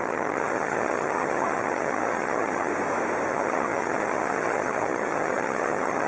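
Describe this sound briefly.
Maria Cristina Falls, a large twin-stream waterfall, pouring into its misty plunge pool: a steady rushing of falling water that holds the same level throughout.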